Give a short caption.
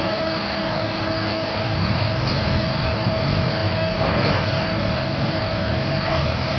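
Off-road 4x4 engine idling steadily, with a constant hum over a low rumble.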